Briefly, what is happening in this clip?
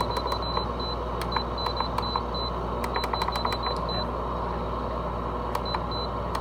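LG window air conditioner running with a steady low hum from the compressor and fan.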